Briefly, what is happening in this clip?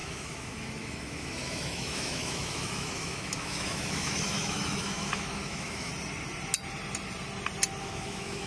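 Steady low engine rumble in the background, with a few sharp clicks.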